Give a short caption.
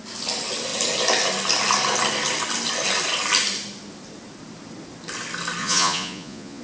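Water poured from a measuring jug into a saucepan of granulated sugar.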